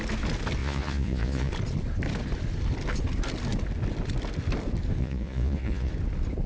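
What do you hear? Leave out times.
Wind buffeting the microphone over the clatter of a mountain bike riding a dirt trail, with frequent sharp clicks and knocks from the bike rattling over rough ground.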